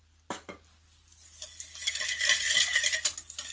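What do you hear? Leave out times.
Wire balloon whisk beating flour into a thin yeast-and-water mixture in a glass bowl, its wires rattling and scraping fast against the glass.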